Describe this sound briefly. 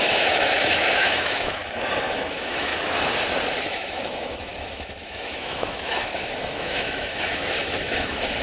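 Skis hissing and scraping over snow on a downhill run.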